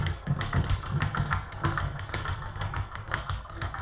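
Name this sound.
speed bag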